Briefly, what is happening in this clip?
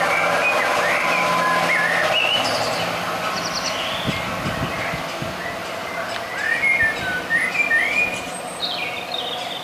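Southern Class 171 diesel multiple unit fading as it pulls away down the line.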